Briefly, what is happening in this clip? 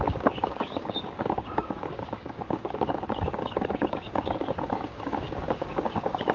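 A group of domestic ducklings peeping continually in a dense chatter of short high chirps. Under the peeping run small splashes and a quick patter of bills and feet in shallow water in a plastic basin.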